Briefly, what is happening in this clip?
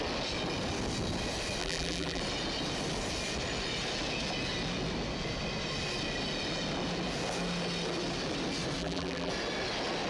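Amtrak passenger cars rolling past at close range: a steady loud rumble of steel wheels on rail, with clicking over rail joints and a high, thin wheel squeal.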